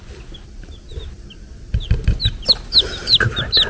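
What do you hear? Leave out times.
Three-day-old chicks peeping: a string of short, high notes, each falling in pitch.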